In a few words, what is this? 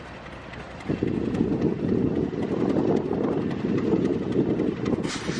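diesel railcar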